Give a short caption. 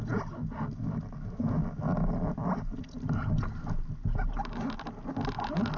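Underwater noise close to the microphone: water rushing, with a dense run of knocks and rattles as the speargun and a speared grouper are handled.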